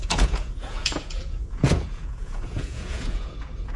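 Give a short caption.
Metal clicks, clinks and knocks of hand tools, lineman's pliers among them, working the wires in a steel electrical junction box, as a string of separate sounds with busier clusters now and then.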